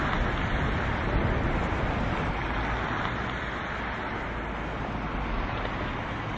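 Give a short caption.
Street ambience: a steady wash of traffic noise with wind noise on the microphone.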